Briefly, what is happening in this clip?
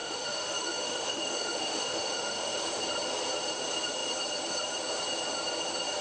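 Old bench lathe facing a cast-iron brake disc with a carbide insert at about 153 RPM. A steady, high-pitched ringing tone with overtones runs over a rough, continuous cutting noise: the chatter and rumbling the tool has been fighting on this disc.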